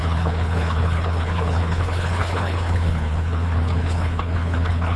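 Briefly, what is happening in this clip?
Komatsu D51PX crawler dozer's diesel engine running steadily under working load, its note sagging and recovering now and then, with a couple of faint clanks.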